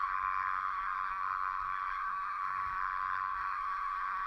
Lake Kermezys, Lithuania, underwater sound
Underwater sounds in lake Kermezys. Intensity varies depending from the sun intensity.